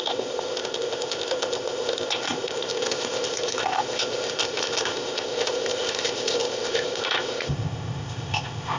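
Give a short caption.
Scattered light clicks, taps and scrapes of a screwdriver working the mounting screws of a wall light switch and of the switch being handled and pulled out of its electrical box.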